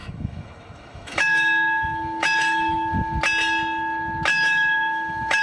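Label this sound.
level crossing bell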